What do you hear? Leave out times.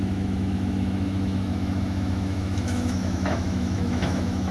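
Caterpillar hydraulic excavator's diesel engine running steadily as it digs soil and loads a dump truck, with several short sharp knocks and clanks from the working machine.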